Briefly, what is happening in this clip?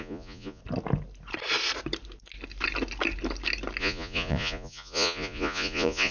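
Close-miked chewing of braised chicken in a creamy rosé sauce (rosé jjimdak).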